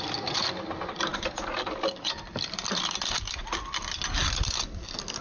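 Rapid, irregular metallic clicking and rattling of tree-course climbing gear: carabiners and a pulley on the steel safety cables. A brief low rumble comes near the end.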